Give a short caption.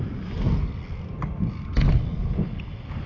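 BMX bike riding over wooden ramps and a hard floor: a steady rolling rumble of tyres and wind on a helmet-mounted microphone, broken by sharp knocks and thuds from landings.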